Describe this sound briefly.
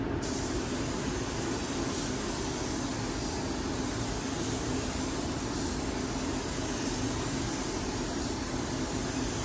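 Gravity-feed automotive paint spray gun hissing steadily as it sprays red base coat, over a steady low hum.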